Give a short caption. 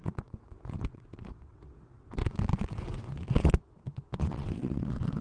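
Black leather motorcycle gloves rubbed and squeezed together against a microphone, giving crackly leather creaks, scratches and low handling rumble. It comes in three main bursts.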